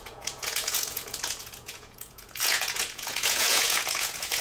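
Crinkling plastic wrappers of trading-card packs being handled and opened, in irregular rustles that get louder a little past halfway.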